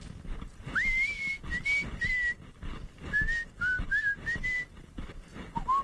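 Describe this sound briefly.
A person whistling a tune, a continuous run of short notes with pitch slides, over footsteps on a dirt trail.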